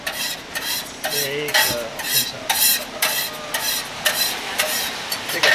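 Food sizzling on a griddle, with a utensil scraping in short strokes about twice a second.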